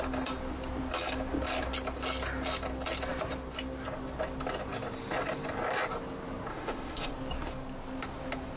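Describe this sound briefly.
Hand wrench clicking and clinking against metal bolts as they are worked loose on a jet-ski engine.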